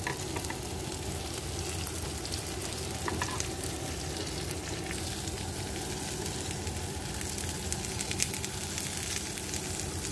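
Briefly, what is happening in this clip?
Egg omelette with mushrooms sizzling in a rectangular omelette pan, a steady frying hiss with a few sharp clicks.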